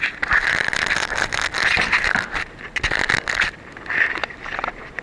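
Handling noise on a keychain camera's microphone as it is moved about: irregular crackles, clicks and scrapes, dense at first and thinning out after about three and a half seconds.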